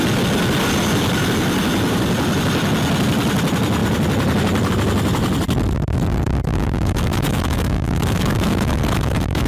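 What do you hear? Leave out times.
CH-47 Chinook tandem-rotor helicopter hovering close overhead: a steady, loud mix of rotor and turbine noise, heavy in the low rumble, with a hiss of rotor wash.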